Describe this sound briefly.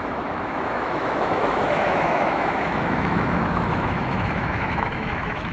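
Street traffic.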